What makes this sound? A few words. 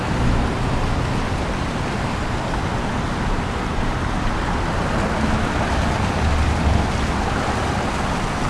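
fountain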